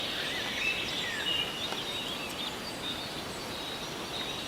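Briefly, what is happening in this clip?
Spring birdsong: several songbirds singing at once, with overlapping chirps, trills and quick whistled glides over a faint steady hiss.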